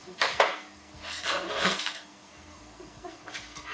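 Steel acoustic-guitar strings being handled during a string change: a few sharp metallic clicks about half a second in, then about a second of scraping hiss.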